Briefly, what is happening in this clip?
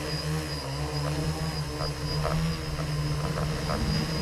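Electric motors and propellers of a radio-controlled multirotor drone whining steadily as it flies, heard from its own onboard camera, the pitch drifting a little with throttle.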